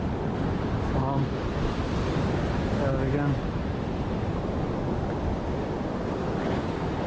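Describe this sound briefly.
Ocean surf: waves breaking offshore and washing up the sand in a steady, continuous rush.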